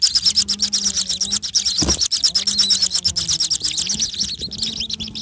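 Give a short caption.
Naked, newly hatched nestlings begging for food.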